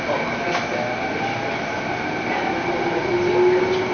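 Canada Line SkyTrain car running along the elevated guideway, heard from inside the car: a steady rolling rumble with two high whining tones and a fainter lower motor tone that slowly shifts in pitch.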